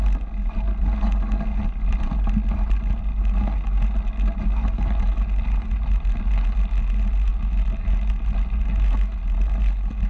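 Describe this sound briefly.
A mountain bike riding fast over a rough, snowy trail: tyres running on packed snow and ruts, with frequent rattling knocks from the bike over bumps, under a steady heavy rumble of wind buffeting the camera's microphone.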